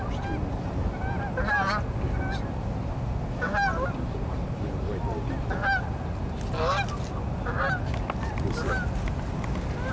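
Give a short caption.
Geese honking.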